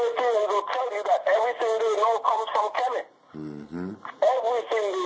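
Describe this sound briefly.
A voice speaking almost without pause, thin and narrow-band like a radio or an old recording.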